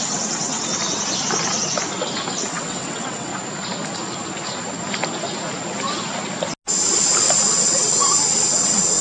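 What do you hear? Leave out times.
Insects droning steadily at a high pitch, with short rising bird chirps over the top.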